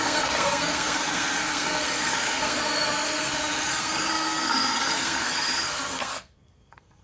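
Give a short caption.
Power drill boring an 18-inch installer's bit deep into a wooden board through a doweling jig.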